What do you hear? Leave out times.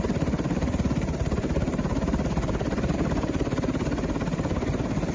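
Black Hawk helicopter noise.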